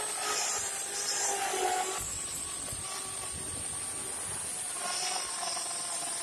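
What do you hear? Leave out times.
Electric drill running with a high whine, its pitch dipping and rising as the motor slows and speeds up under load.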